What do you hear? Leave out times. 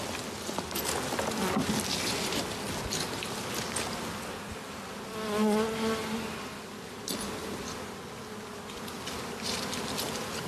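Honeybees buzzing steadily around an open hive, with a few sharp knocks of hive parts.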